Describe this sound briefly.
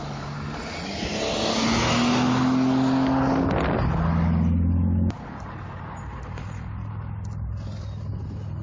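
Audi B5 S4's twin-turbo V6 with a full Borla exhaust accelerating.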